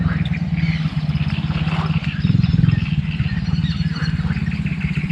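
A low, rapidly pulsing chorus of wild animal calls that swells and fades in bouts, with bird chirps above it.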